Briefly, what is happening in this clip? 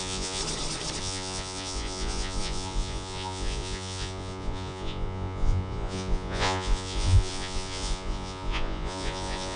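Plastic dough scraper cutting and scraping soft donut dough on a floured metal tray, with small taps and soft thuds as the dough pieces are handled and set on a scale.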